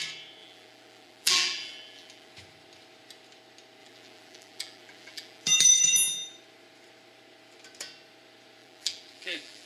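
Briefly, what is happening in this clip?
Steel drum-brake return springs and a brake spring tool being worked onto the shoes' anchor pin: two sharp metallic clanks, each ringing out briefly.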